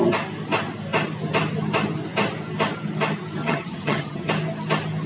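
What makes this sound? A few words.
spice shaker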